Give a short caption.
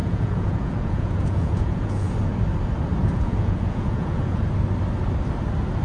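Inside the cabin of a 2023 Mitsubishi Xpander cruising on a highway: steady, mostly low-pitched tyre and road noise with the four-cylinder engine running underneath.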